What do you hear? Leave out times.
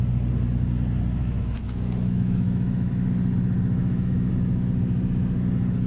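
An engine running steadily at constant speed: a low, even hum made of a few fixed tones, which dips briefly a few times.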